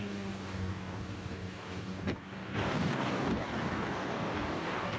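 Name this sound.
snowmobile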